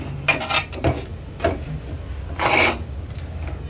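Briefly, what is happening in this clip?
A metal spoon stirring and scraping thick dough against the side of a metal bowl.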